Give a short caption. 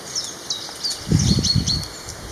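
Birds chirping: a rapid, continuous run of short, high chirps.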